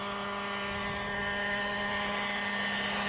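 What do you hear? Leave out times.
Radio-controlled scale model helicopter, a Robinson R22 replica, running with a steady high-pitched whine of rotor and drive.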